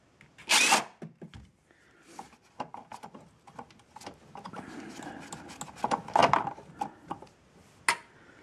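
A short burst from a DeWalt cordless impact driver about half a second in, then scattered clicks, knocks and rustling as engine parts are handled by hand, louder for a moment about six seconds in.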